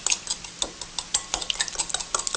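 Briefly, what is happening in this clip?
Eggs beaten by hand in a glass bowl.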